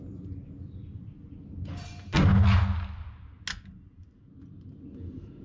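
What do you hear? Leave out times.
A single shot from a black-powder muzzle-loading rifle fired in an indoor range.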